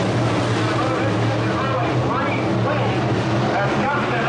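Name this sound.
race car engines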